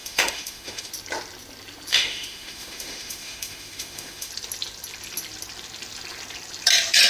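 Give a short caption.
A ladle stirring simmering chicken curry in a metal kadai, knocking against the pan now and then.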